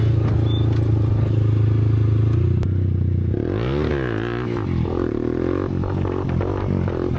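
Motorcycle engine running at a steady pitch, then from about three and a half seconds in its pitch swings up and down.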